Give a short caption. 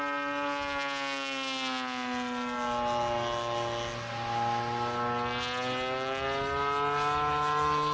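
Gee Bee RC model airplane's engine and propeller buzzing in flight, its pitch sliding slowly up and down several times as the plane flies past and turns.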